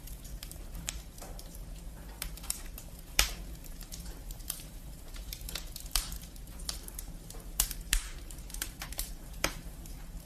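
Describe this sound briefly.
Wood fire in a fireplace crackling.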